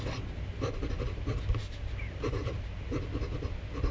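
Hongdian N11 fountain pen's fine steel nib writing on lined notebook paper: faint, short scratches of pen strokes at an irregular pace.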